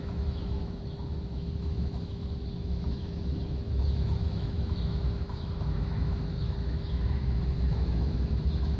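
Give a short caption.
Three juggling balls caught and tossed by hand, giving faint, fairly regular soft pats, over a low rumble and a steady hum.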